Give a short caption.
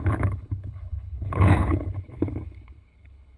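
Paintball marker firing rapid strings of shots.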